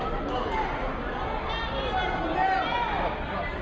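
Spectators' and coaches' voices echoing in a gym hall, with a higher voice calling out twice around the middle.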